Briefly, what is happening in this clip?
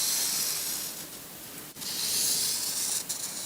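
Felt-tip marker drawn along a ruler on a resist sheet.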